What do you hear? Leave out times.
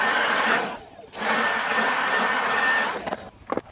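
A power lawn tool's motor running steadily at a constant high whine.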